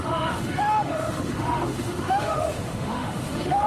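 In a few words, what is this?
shouting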